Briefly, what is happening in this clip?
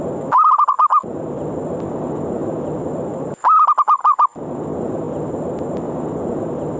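Zebra dove (perkutut) lure call.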